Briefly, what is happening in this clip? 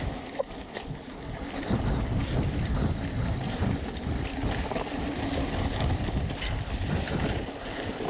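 Hardtail mountain bike ridden fast over a dirt singletrack: heavy wind buffeting on the microphone over tyre rumble, with constant rattles and knocks from the bike over roots and bumps.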